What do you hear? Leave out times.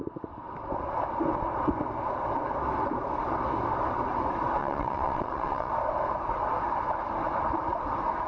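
Underwater sound of a swimming pool, heard from a camera below the surface.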